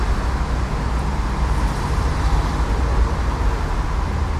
all the mornings of the ... - may 6 2013 mon
Maribor, Slovenia